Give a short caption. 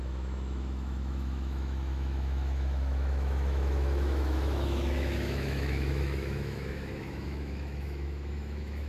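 A motor vehicle passing on the road.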